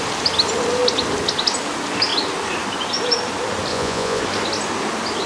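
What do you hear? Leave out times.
Small birds chirping throughout over a steady background hiss.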